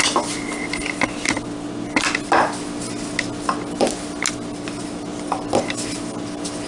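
Small rolling pin rolling out fondant on a wooden tabletop: scattered sharp knocks and clicks as the pin and its handles bump the table, over a steady low hum.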